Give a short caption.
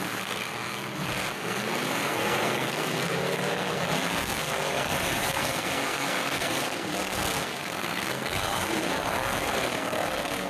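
Several full-size pickup trucks' engines revving hard, again and again, their pitch climbing and falling as the trucks ram and push one another, with scattered sharp crunching impacts of metal on metal.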